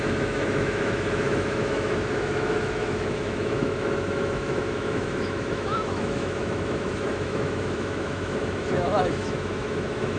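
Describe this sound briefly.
A charter fishing boat's inboard engine running steadily under way, a constant drone over the wash of the water.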